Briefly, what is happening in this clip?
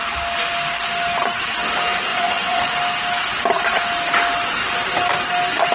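A steady hum held at one pitch over a faint hiss.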